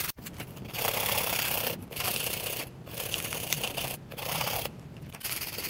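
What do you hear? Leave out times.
Hand nail file scraping back and forth across the tips of long artificial nails, in runs of quick strokes broken by short pauses.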